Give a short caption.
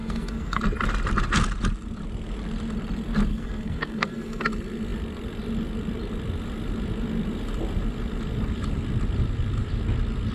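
Steady rumble of a moving bicycle, rolling and wind noise.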